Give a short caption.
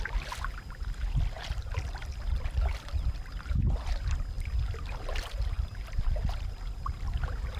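Kayak paddle strokes.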